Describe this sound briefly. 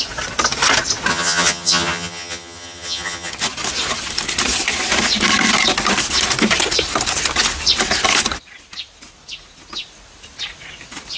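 Bamboo poles and strips tapping, knocking and clattering as they are handled and tied onto a bamboo frame: a string of light clicks and taps.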